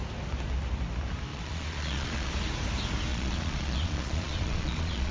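Wind buffeting the microphone, a heavy low rumble over a steady hiss of street noise, with a few faint short high chirps in the middle.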